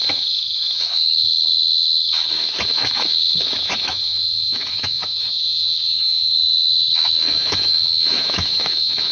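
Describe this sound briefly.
Crickets trilling steadily at a high pitch. Over the trill come repeated sharp knocks and scraping as a hoe digs into soil at a cricket burrow.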